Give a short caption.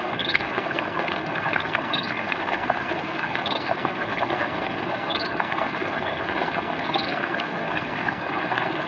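Gently trickling, babbling water, steady and unbroken.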